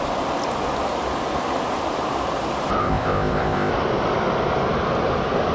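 Steady rushing of river water; about two and a half seconds in it shifts to a deeper, fuller rush with less hiss.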